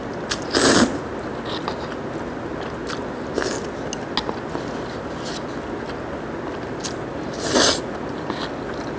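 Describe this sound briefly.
Thin konjac bibim noodles being slurped, about six short hissing slurps at uneven intervals.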